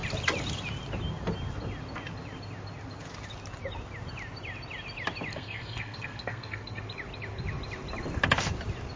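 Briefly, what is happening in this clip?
A hooked bass splashing at the surface.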